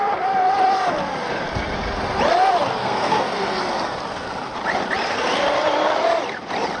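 Brushless electric motor of a Traxxas RC truck whining, its pitch rising and falling over and over as the throttle is worked, over the hiss of tires sliding through loose desert dirt.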